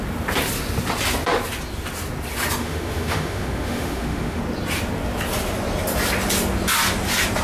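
Short puffs of breath blown through a plastic straw onto freshly poured epoxy resin to chase bubbles out of the coating, about ten puffs at irregular intervals.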